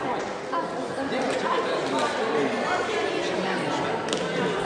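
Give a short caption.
Several people talking at once in a large sports hall, with a few short sharp knocks among the voices.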